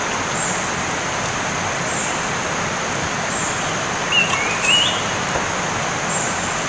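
Forest insects, crickets, make a steady high-pitched chorus that swells faintly about every one and a half seconds. A short wavering chirp comes about four seconds in.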